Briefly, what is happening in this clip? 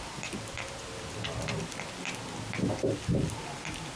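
A cat licking and mouthing a peeled banana: a scatter of small wet clicks and smacks from its tongue, with a few soft low thumps among them.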